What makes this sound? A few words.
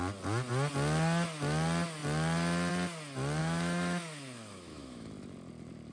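brush cutter engine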